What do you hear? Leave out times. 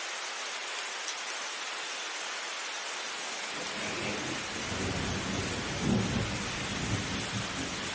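Heavy rain falling steadily.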